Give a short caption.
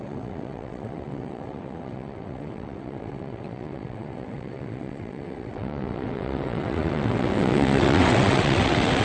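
A Tohoku Shinkansen train passes through the station at speed on the through track.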